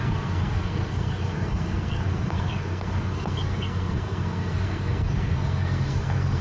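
Steady low hum of a small electric RC trainer airplane flying overhead, with a slight change in pitch about five seconds in. A few short bird chirps and faint clicks sound over it.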